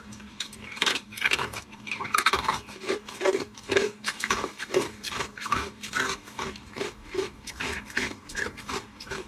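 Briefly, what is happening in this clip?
Hard ice being bitten and crunched close to the microphone, a loud, dense run of cracks and crunches.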